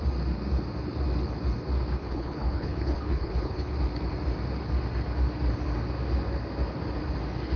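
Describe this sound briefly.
Night insects chirping: high chirps repeating evenly without a break, over a faint low rumble and hum.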